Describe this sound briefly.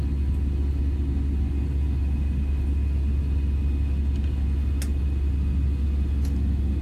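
Cabin noise inside an Airbus A320-200 descending to land: a steady roar of engines and airflow with a heavy low drone and a faint steady whine.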